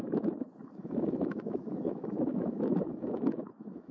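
Wind gusting against the microphone, an uneven rumbling rush that rises and falls, with a few faint clicks.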